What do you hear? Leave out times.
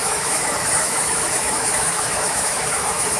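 A waterfall pouring over wide rock ledges into a pool: a steady, even rush of falling water with a constant high hiss on top.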